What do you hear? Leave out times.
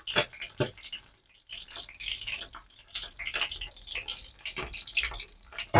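Hot oil crackling and popping faintly in a wok around a few leftover pieces of fried whitebait, with scattered sharp clicks as a slotted spatula works in the pan.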